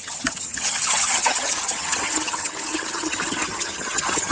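Backwash water from a pool sand filter gushing out of its hose and splashing, first onto paving as the catch bucket is tipped out, then churning into the bucket as it fills again. There is a single knock about half a second in.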